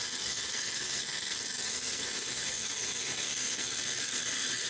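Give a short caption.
Small blower fan on the heat sink of a homemade Peltier thermoelectric generator, running steadily with a high whir and hiss, driven by the generator's own output.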